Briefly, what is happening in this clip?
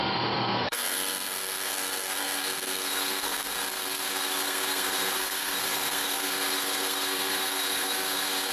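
Milling machine running a cut with a small milling cutter in a metal workpiece: a steady whine from the spindle and drive with the hiss and chatter of the cutter taking chips.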